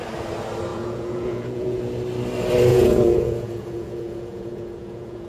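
A car running steadily along the road, with engine hum and road noise, as another vehicle swells up and passes close by about two and a half seconds in, then fades.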